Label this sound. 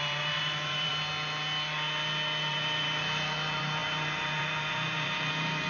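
orbital sander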